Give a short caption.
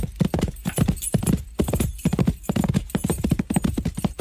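A crow calls several times, short calls and one longer wavering call.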